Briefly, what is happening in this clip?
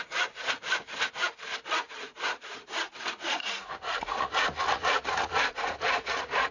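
Hand saw cutting through a wooden plank in quick, even back-and-forth strokes.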